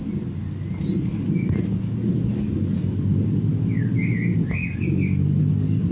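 Chickens in a coop giving a short run of soft, high, wavering chirps about four seconds in, over a low steady rumble. A single sharp click comes a little before two seconds.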